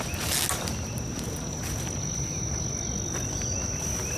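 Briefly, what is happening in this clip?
A steady, high-pitched insect trill, such as a cricket's, runs throughout over outdoor background noise.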